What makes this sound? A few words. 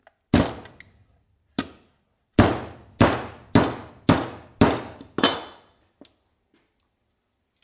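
hammer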